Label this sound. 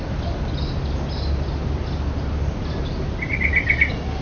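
bulbul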